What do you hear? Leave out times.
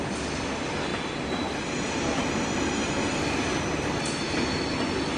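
A pair of coupled TGV trainsets rolling past at close range: a steady rumble of wheels on rail.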